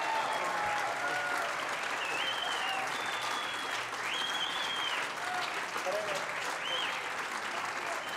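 Audience applauding steadily, with a few high calls rising above the clapping.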